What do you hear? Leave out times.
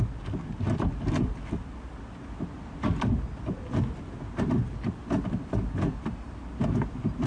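Gloved hands working a gear knob and leather shift gaiter onto a manual gear lever.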